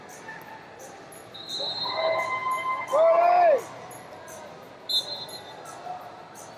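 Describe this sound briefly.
Wrestling arena sounds.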